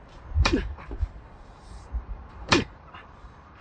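Two loud whacks of a wooden board striking a person's body, about a second in and again near three quarters of the way through.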